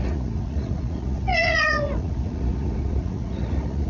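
A cat meowing once, about halfway through: a single call of under a second that falls slightly in pitch.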